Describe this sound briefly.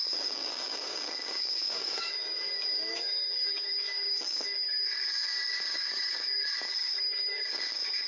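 Bench grinder running with a steady high whine while a metal part is ground on its wheel; the rasping grind comes and goes many times as the piece is pressed on and eased off.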